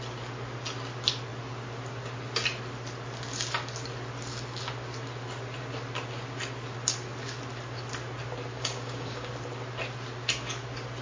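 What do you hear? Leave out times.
Crispy fried whole tilapia being bitten and chewed close to the microphone: irregular, scattered sharp crunches and wet mouth clicks over a steady low hum.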